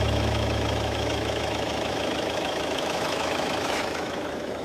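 An engine idling steadily, with a low hum that slowly fades.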